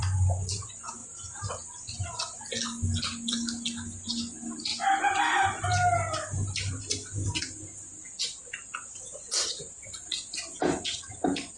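Close mouth sounds of eating by hand: chewing, lip smacks and sharp clicks scattered throughout, the loudest near the end. About four and a half seconds in, a rooster crows once in the background, a call of about a second and a half that drops in pitch at its end.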